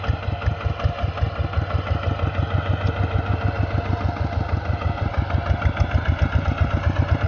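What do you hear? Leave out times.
Kubota RT140 Plus single-cylinder diesel engine of a two-wheel hand tractor running steadily, each firing stroke heard as a rapid, even beat.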